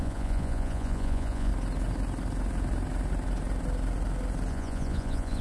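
Engine of a truck-mounted aerial work platform running steadily while its hydraulics raise the boom and basket, a constant hum over a low rumble.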